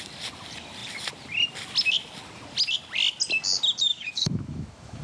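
Small birds chirping and twittering in quick, sharp, high calls. About four seconds in, the chirping cuts off abruptly and a deeper, pulsing sound begins.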